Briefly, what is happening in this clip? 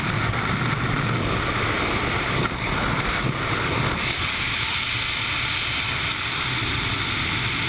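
Freefall wind rushing over a GoPro camera's microphone during a skydive: a loud, steady rush with no break.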